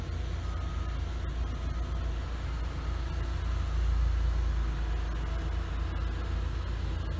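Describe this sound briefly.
Diesel earthmoving machines, a padfoot compactor roller and a CAT 12K motor grader, running as a steady low rumble.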